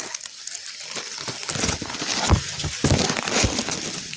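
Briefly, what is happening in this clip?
Dry leaves and grass rustling and crackling as the cover around a bird's nest is pushed aside, with scattered clicks and a few sharp knocks from handling close to the microphone.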